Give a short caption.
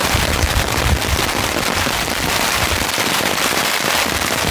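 Heavy rain falling steadily, with dense drops striking a tarp overhead.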